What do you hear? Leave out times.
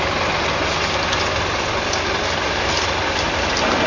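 Steady street traffic noise.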